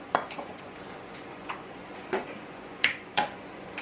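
Coconut oil heating in a hot nonstick frying pan, popping in about seven sharp, irregular ticks over a faint steady hiss.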